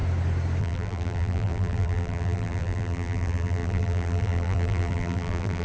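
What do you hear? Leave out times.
City road traffic.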